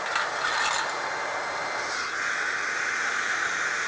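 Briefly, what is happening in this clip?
Homemade foundry furnace burning under a forced-air blast: a steady rushing noise of blown air and fire.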